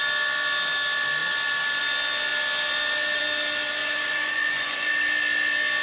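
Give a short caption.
The two spindles of a twin-head CNC router run at high speed, cutting grooves into a board. The sound is a steady high whine made of several held tones.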